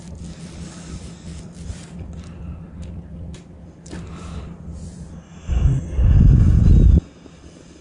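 A strongman's loud, forceful breathing as he braces over a heavy deadlift bar, coming in about five and a half seconds in, lasting a second and a half and stopping abruptly. Before it, only a low hum and a few faint clicks.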